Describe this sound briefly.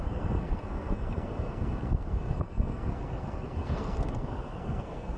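Wind buffeting the microphone of a camera on an electric mountain bike ridden at speed, a steady gusty rumble.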